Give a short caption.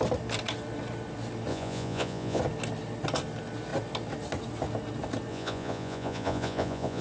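Allen key turning a bolt into a crib's metal bracket: a run of small, irregular clicks and taps as the key is seated and turned.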